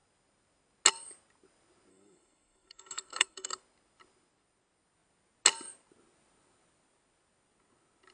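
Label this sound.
air rifle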